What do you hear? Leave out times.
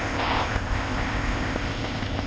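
Suzuki DR650SE's single-cylinder four-stroke engine, breathing through an FMF Powerbomb header and FMF exhaust, pulling hard under acceleration.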